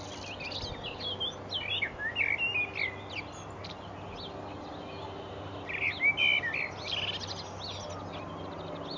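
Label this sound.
songbird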